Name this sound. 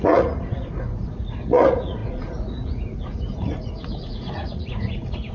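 dog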